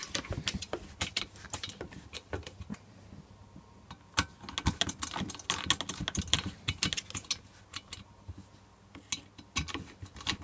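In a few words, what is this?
hand tools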